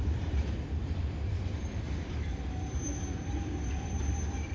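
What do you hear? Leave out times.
Freight train with GE B40-8 diesel locomotives passing close by.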